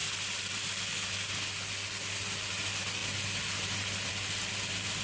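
Chopped onion, beetroot, carrot and capsicum sizzling steadily in oil in a frying pan, with chopped tomatoes just added.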